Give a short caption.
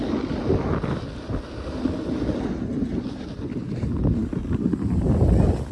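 Wind buffeting the microphone: a steady low rushing rumble.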